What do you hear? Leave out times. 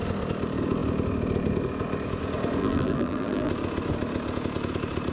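Two-stroke enduro dirt bike engine running hard and revving up and down with the throttle, a continuous buzzing engine note.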